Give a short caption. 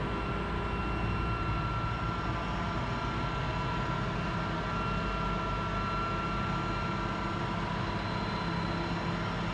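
Machinery running with a steady hum and a low rumble.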